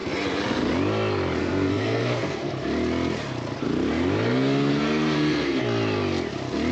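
Kawasaki KLX140 dirt bike with a 170cc big-bore kit and BBR exhaust, its single-cylinder four-stroke engine revved in repeated bursts, each rising and falling, about every two seconds, as it labours up a steep, brushy climb.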